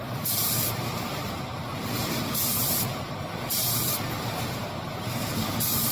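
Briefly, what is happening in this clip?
Automatic paint spraying machine at work.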